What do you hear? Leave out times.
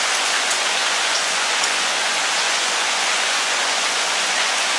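Steady rain falling on the leaves of a longan tree: an even, unbroken hiss with a few sharper drop taps here and there.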